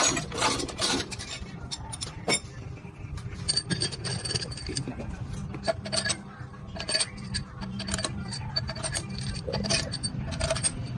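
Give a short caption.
Metal clinks, taps and tool clatter from hands-on engine repair work over a low steady hum.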